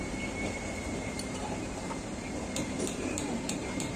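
Light metallic hammer taps on a punch set against a wheel hub's bearing lock ring, about three a second, starting a little after halfway, over steady workshop background noise.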